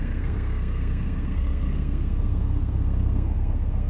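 Mahindra Arjun Novo 605 tractor's four-cylinder diesel engine running steadily at low speed as the machine rolls along.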